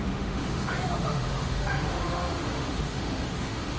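Steady low rumble of a queue of cars idling in a parking garage, with voices talking briefly over it.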